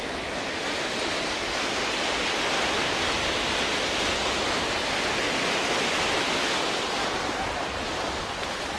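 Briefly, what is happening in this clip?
Sea surf breaking on a beach: a steady rushing wash of waves.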